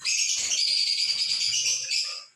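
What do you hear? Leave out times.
Small caged parrots chattering and screeching in loud, rapid, high-pitched bursts.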